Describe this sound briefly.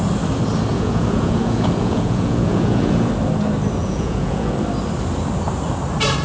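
Street traffic heard on the move: a steady rumble of road noise and nearby vehicle engines.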